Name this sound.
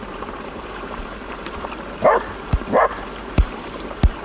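outdoor ambience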